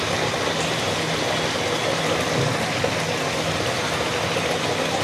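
Mutton curry simmering in a wok on a gas stove, a steady, even bubbling noise.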